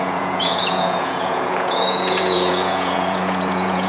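Small birds chirping, with a few high, thin calls about half a second in and again around one and a half seconds in, over a steady low hum.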